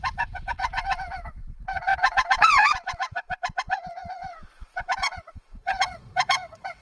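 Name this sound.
goose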